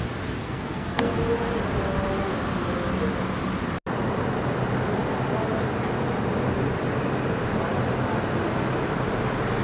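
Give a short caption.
Street ambience of road traffic.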